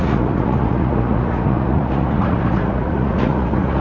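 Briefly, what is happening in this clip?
Steady low hum and rumble of a car ferry's engines and onboard machinery, heard from an open balcony deck, with a few faint clicks. It grows steadily quieter as the listener moves indoors into the cabin.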